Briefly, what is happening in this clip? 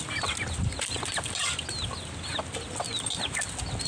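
Chickens calling around the yard, many short high calls that fall in pitch, with scattered clinks of spoons on plates as rice is served.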